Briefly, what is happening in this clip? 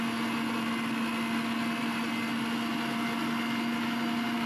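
Frigidaire stand mixer running steadily at a constant speed, its motor giving a loud even hum as the beater creams butter in the steel bowl.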